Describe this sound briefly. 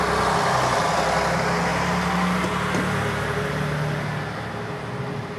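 JR East KiHa 100 series diesel railcar pulling away.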